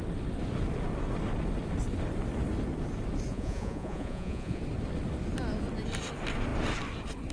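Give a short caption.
Wind from the paraglider's forward flight buffeting the camera's microphone: a steady, low rushing rumble.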